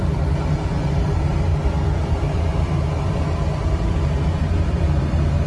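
Slant/Fin Intrepid oil-fired cast-iron boiler running, its oil burner firing with a steady deep rumble.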